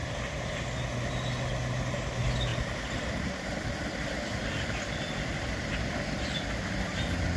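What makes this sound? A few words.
vehicle engine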